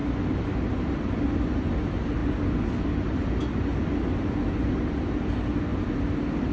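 Steady machine drone with a low hum, even in level throughout.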